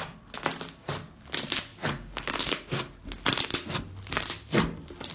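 Hands squeezing and pressing a large mass of thick slime, trapped air popping out in a quick, uneven run of small pops, about three a second: the slime's "bubble pop".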